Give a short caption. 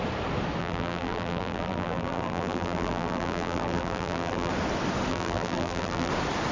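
Steady rush of fast-flowing river water.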